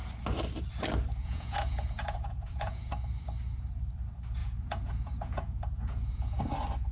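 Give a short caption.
Light clicks and scrapes of a circuit board and soldering iron being handled while a loose connector pin is resoldered.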